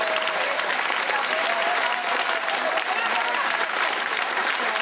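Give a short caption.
Audience applauding steadily after a folk dance performance, with voices heard over the clapping.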